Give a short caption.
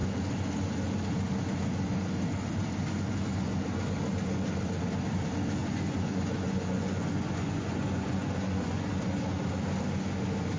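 Kubota PRO 75G combine harvester's 75-horsepower diesel engine running steadily and loudly as the tracked machine works through a wet, muddy rice paddy.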